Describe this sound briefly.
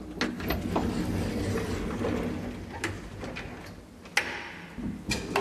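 An old elevator's barred metal car gate and doors being slid and pushed open and shut: a run of sharp clacks and clanks with stretches of rattling in between.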